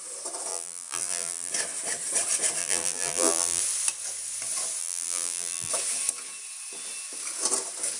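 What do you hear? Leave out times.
A spiced masala sizzling in oil in a metal frying pan while a spoon stirs and scrapes it, with irregular clinks of the spoon against the pan.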